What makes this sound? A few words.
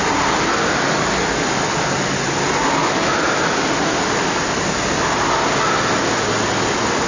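rowing machine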